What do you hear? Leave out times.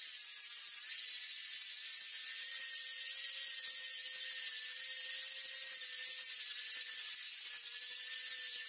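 Electric angle grinder with a 100-grit (P-100) abrasive disc running against a rusty knife blade: a steady motor whine over a hiss of abrasive on metal.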